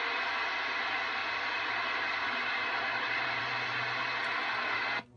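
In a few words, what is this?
radio static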